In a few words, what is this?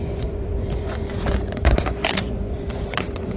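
magazine pages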